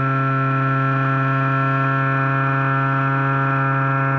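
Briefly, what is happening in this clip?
Electric model plane's Turnigy G10 brushless outrunner motor spinning a 10x6 propeller at steady cruise power, recorded from a camera on the airframe.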